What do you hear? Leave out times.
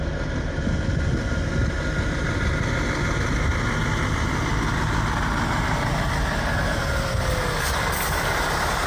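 Tatra rally sweeper truck's diesel engine running as the truck drives slowly in, its note dropping as it slows.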